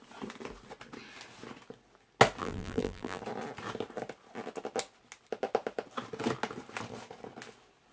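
Packaging being handled and pulled at by hand, crinkling and rustling. It is quiet at first, then a busy run of quick, scratchy rustles starts about two and a half seconds in and lasts until near the end.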